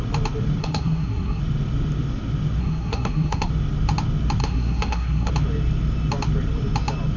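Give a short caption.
Computer keyboard typing in short runs of keystrokes with pauses between them, over a steady low hum.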